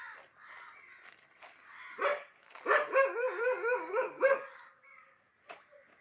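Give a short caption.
A dog whining and barking.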